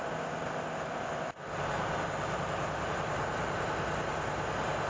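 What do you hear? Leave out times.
Steady hum and hiss of ship engine-room machinery running.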